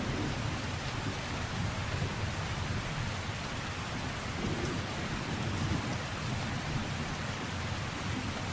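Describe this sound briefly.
Steady rain falling.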